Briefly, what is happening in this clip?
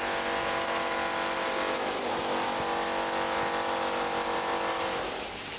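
Level crossing warning bells ringing while the barriers are down.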